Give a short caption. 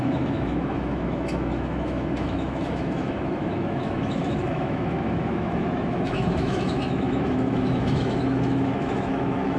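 Mercedes-Benz Conecto NGT city bus driving, heard from inside the cabin: the steady drone of its OM 936G natural-gas engine with road and cabin noise.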